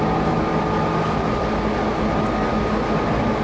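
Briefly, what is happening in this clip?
Inside the carriage of a Tobu Railway commuter train running at speed: a steady rumble and rush of wheels on the rails, with a few steady whining tones running through it.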